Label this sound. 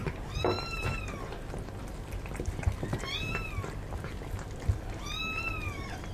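cat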